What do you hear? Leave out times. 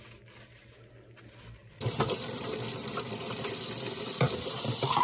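Plastic incubator parts being hand-washed in a stainless steel sink: water sounds mixed with light clicks and knocks of the plastic pieces and scrubbing.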